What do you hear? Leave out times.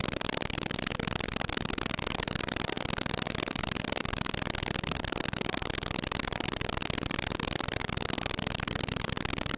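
Steady, loud hiss of static that drowns out everything else, the sign of a badly degraded audio track.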